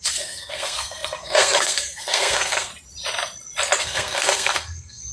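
A hatchet blade scraping and crunching into dry ground: about six rough strokes, each half a second to a second long.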